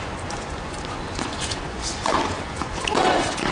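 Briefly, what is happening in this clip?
Tennis rally on a hard court.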